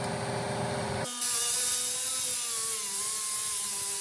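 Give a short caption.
Grinder with a small cut-off disc cutting the sheet steel of a 1965 VW Beetle's lower hinge pillar and wheel-well area. Its whine rises and falls as the disc bites and spins down. It runs in several bursts.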